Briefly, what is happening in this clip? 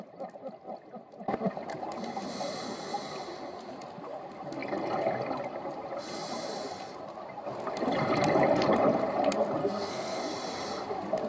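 Scuba diver breathing through a regulator underwater: exhaled bubbles gurgling.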